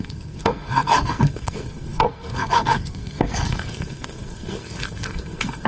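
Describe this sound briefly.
Chopping.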